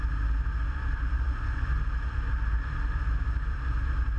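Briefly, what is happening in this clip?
Wind rushing past a hang glider's wing-mounted camera in flight, a steady rumbling buffet on the microphone.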